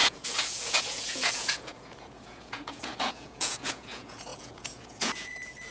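Small objects clinking and knocking on and off, with a hiss lasting about a second and a half near the start and a steady high-pitched beep in the last second or so.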